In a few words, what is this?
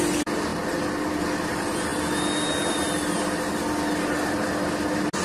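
motor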